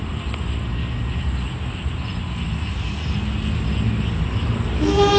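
Low rumble building slowly as a diesel-hauled passenger train approaches. Near the end, the locomotive's horn starts a steady multi-note blast.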